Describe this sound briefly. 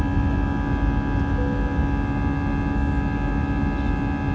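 Airbus A320 cabin noise during the climb after takeoff: a steady low rumble of the jet engines and rushing air, with a few held engine tones over it.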